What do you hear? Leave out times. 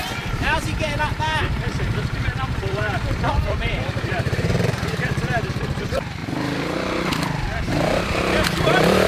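Trials motorcycle engine running and revving up and down as the bike climbs.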